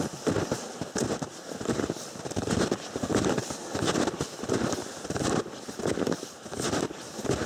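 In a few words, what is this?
footsteps in snow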